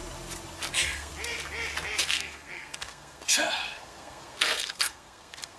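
Ducks quacking: a run of short calls, then two louder calls about a second apart near the middle.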